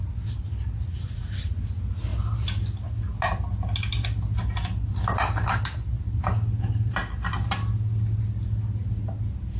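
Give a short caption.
Scattered metallic clicks and clinks of pliers and locking pliers working the shoe retaining pins and springs on a Land Rover Defender's drum park brake.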